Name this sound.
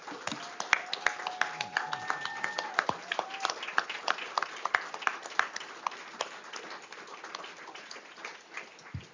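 applause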